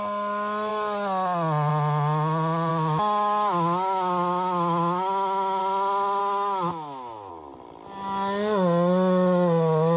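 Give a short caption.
Stihl 044 two-stroke chainsaw cutting wood, its engine pitch dipping and recovering as the chain loads in the cut.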